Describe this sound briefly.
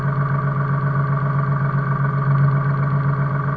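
Forest machine's diesel engine running steadily, heard from inside the cab.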